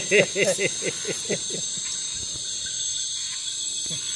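A steady, high-pitched insect chorus buzzing at dusk by a forest creek. Over it, a person's voice runs through a quick string of short repeated syllables that dies away about one and a half seconds in.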